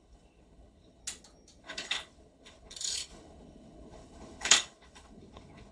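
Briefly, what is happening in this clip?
Small metal hand tools clinking and scraping on the crank and connecting-rod parts of an International Harvester Type M hit-and-miss engine while the rod's big-end bearing is opened up for a shim adjustment. There are about five sharp clinks, spread out.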